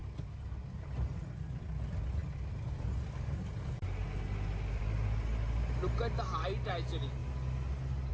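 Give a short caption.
A 1994 Mahindra jeep's engine running under load on a steep snowy climb, heard from inside the closed cab as a steady low drone.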